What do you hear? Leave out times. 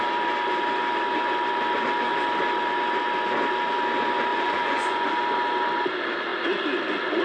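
Emergency Alert System test heard over AM radio with static hiss.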